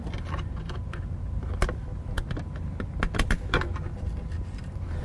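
Small clicks and light rattles of two trim clips being pushed onto the front edge of a plastic console armrest delete panel, with a quick cluster of sharper clicks a little past the middle.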